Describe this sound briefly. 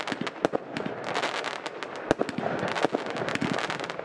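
Fireworks battery firing aerial shots in rapid, unbroken succession: sharp launch and burst cracks over a constant hiss and crackle.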